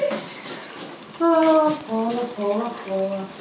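A person humming a short wordless tune of four held notes that step downward in pitch, starting about a second in.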